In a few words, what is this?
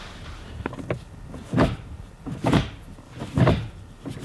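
gear shifter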